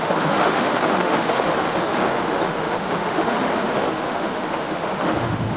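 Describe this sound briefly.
Storm wind and heavy rain.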